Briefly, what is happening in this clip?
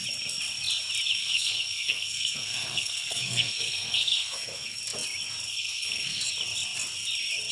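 A large flock of young broiler chicks peeping continuously, many short high cheeps overlapping, with a steady high-pitched tone underneath.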